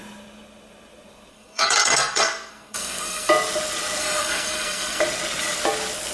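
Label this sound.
knife chopping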